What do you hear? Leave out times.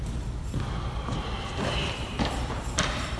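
A few irregular light knocks over a steady low rumble.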